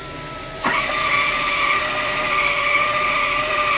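A small motor running with a steady high whine over a rushing hiss, stepping up louder and slightly changing pitch about a second in.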